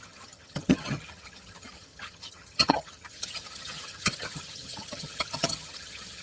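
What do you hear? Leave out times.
Kitchen faucet running into a stainless steel sink while dishes are washed by hand: a steady rush of water with repeated knocks and clatters of a steel pot and dishes being handled and scrubbed.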